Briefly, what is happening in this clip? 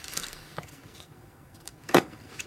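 A few light taps and rustles of cardboard and card packs being handled.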